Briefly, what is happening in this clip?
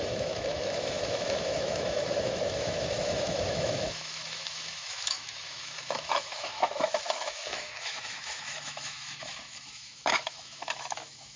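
Chicken of the woods mushroom pieces sizzling in a frying pan over a log stove's fire.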